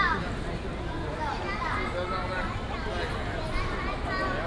THSR Hsinchu Station, 竹北市 - Walk in the station hall
Walk in the station hall, Station information broadcast
Zhubei City, 高鐵七路6號